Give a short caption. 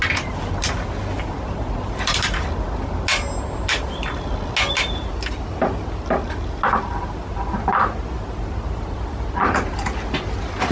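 Hand tools and metal engine parts clinking and knocking at uneven intervals while parts are fitted to the engine, a dozen or more sharp strikes, some with a brief metallic ring.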